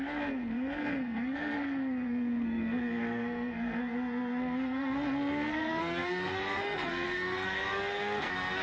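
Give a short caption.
BMW S1000RR inline-four motorcycle engine in a Fiat 500 hillclimb prototype, heard from inside the cockpit. It revs very high, its note climbing and falling as it shifts through the gears and slows for bends.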